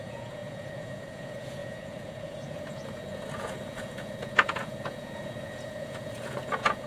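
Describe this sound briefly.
A steady motor hum, like a distant engine running.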